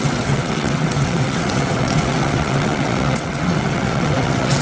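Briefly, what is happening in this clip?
A paratha sizzles in oil in a non-stick frying pan over gas burners, with the steady rushing of the burner flames underneath.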